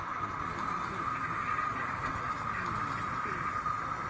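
Indistinct crowd chatter over a steady background din, with no single sound standing out.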